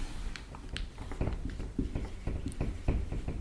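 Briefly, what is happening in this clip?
Marker writing on a whiteboard: irregular light taps and scratches of the tip on the board.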